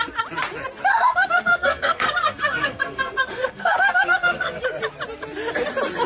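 Two men laughing hard at a joke's punchline, in repeated bursts of quick ha-ha pulses, loudest about half a second in and again about three and a half seconds in.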